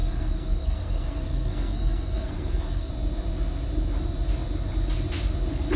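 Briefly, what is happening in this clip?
Steady low rumble and hum of background machinery.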